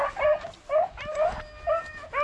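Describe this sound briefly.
Rabbit hounds giving tongue on a running rabbit's track: a string of quick, choppy barks and yelps.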